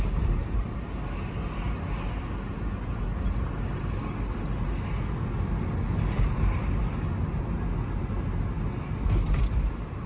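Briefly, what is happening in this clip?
Car interior noise: a steady low rumble of engine and road noise heard from inside the cabin, with scattered brief clicks and knocks.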